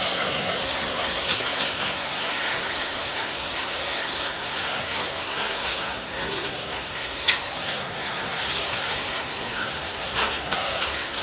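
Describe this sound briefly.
Freight train cars rolling past at close range: a steady rumble and hiss of steel wheels on rail, with irregular sharp clicks as the wheels cross rail joints.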